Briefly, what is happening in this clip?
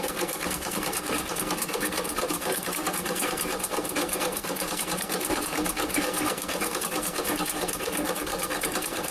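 Vintage sewing machine running at a steady speed, its mechanism clattering in a rapid, even rhythm.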